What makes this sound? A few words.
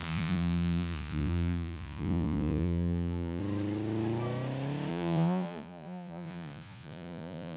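rally car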